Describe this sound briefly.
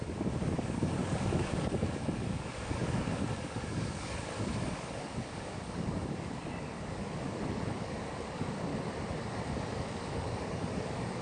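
Strong wind buffeting the microphone with a low rumble, over small waves washing in and out on a sandy beach.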